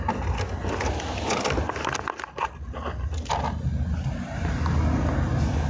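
Rustling, scraping and clicking of items being handled and moved inside a car's cabin during a search, over a low rumble. A cluster of sharp clicks and scrapes comes between about one and a half and three and a half seconds in.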